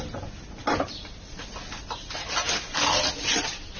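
Glass jar knocking down onto a kitchen counter, with a second knock a little under a second in, then plastic food packaging crinkling about three seconds in.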